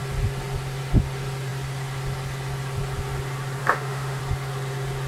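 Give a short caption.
A steady low hum throughout, with a few light clicks as a small screwdriver and the plastic parts of a pressure washer lance are handled.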